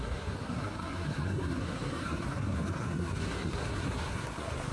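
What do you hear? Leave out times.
A motor vehicle's engine running under a dense rumble.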